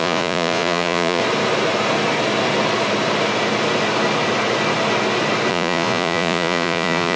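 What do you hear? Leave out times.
Steady, even hum and hiss, with no distinct taps or knocks.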